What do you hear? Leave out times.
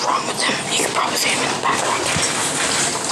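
Soft, unintelligible whispering, with scattered short clicks and rustles.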